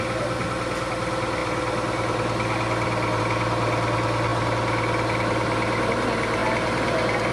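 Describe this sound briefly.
Huckleberry Railroad No. 12's diesel engine running steadily as the small diesel locomotive and its train pass.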